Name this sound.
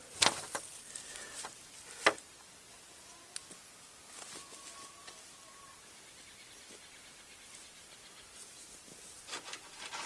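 handling noise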